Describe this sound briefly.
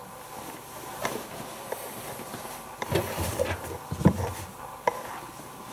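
Laundry being loaded into the drum of a Siemens IQ1430 front-loading washing machine: irregular rustling of fabric and light knocks and clicks, coming in short clusters.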